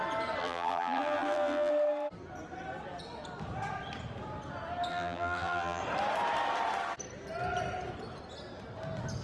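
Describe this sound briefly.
Game sound heard from the stands at a college basketball game in a reverberant gym: crowd voices and a basketball dribbling on the court.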